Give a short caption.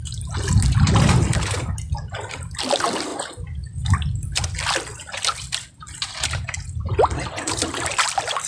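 Seawater lapping and sloshing against the hull of a small outrigger boat, with irregular small splashes and drips and a few sharp light knocks, as a fishing handline is hauled in hand over hand.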